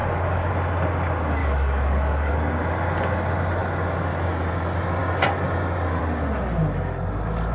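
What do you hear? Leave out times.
Samsung wheeled excavator's diesel engine running steadily under load while the machine digs and dumps soil.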